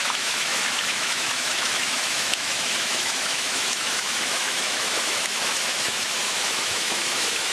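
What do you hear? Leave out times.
Crowd of juvenile magur catfish thrashing and splashing at the surface of a packed cement tank as they feed, a steady, dense churning of water with no break.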